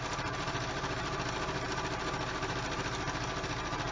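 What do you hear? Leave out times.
Electric domestic sewing machine stitching a seam at a steady speed through layered fabric.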